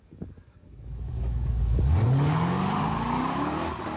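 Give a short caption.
LSX V8 twin-turbo engine of a 1986 Pontiac Grand Prix 2+2 accelerating hard.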